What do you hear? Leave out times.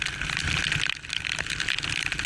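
Heavy rain crackling close on the microphone of a moving motorcycle, a dense patter of many tiny drop hits. A low rumble of the motorcycle's ride on the wet road runs underneath.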